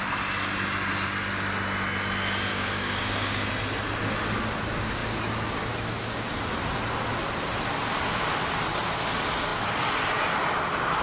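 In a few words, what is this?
jet engine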